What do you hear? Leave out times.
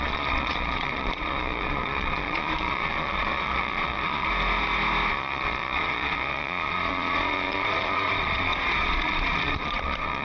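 Dirt-track race car's engine at racing speed, heard from inside the cockpit. Its revs rise and fall repeatedly as the car goes around the track, under a steady loud rush of wind and track noise.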